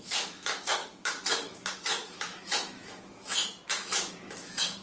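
Benchmade Barrage folding knife with an M390 steel blade whittling a wooden block by hand: a quick series of short scraping cuts, a few a second, each taking off a fine shaving.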